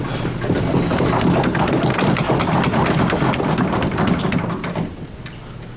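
Audience applause after a speech, a dense patter of clapping that swells about half a second in and dies away about four and a half seconds in.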